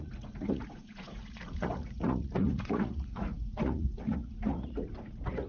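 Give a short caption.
Irregular knocks and splashy clatter around a small fishing boat as a fish is reeled in, over a steady low rumble of wind on the microphone.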